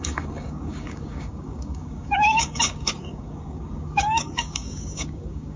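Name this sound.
cat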